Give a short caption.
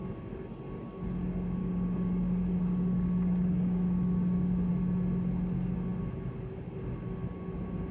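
Boeing 717 jet taxiing, heard from inside the cabin: its Rolls-Royce BR715 turbofans give a steady low drone over a constant rush of noise.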